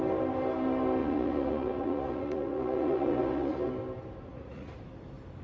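Train horn sounding, one steady chord of several tones held for about four seconds before it fades, followed by the lower rumble of rail traffic.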